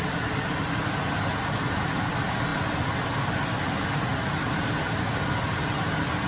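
Steady rumbling noise with a hiss over it, even in loudness throughout.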